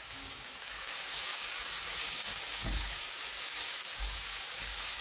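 Chopped onions and freshly added crushed spices sizzling in oil in a frying pan. A steady frying hiss that gets a little louder about half a second in, with a dull knock about two and a half seconds in.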